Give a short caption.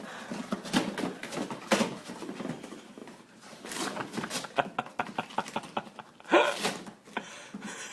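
A dachshund attacking a taped cardboard box: cardboard scraping, tearing and knocking on the floor in a string of short knocks and scrapes.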